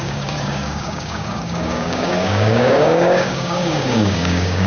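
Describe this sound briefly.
Mini Cooper rally car's four-cylinder engine pulling hard.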